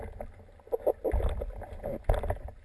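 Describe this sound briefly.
Water sloshing and rumbling around a speargun-mounted camera just below the surface, with irregular knocks and clicks from the gun being handled.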